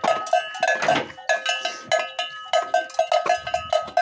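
Metal bell on a cow's neck chain clanking irregularly, about four strikes a second, each ringing briefly, as the cow swings her head licking her newborn calf.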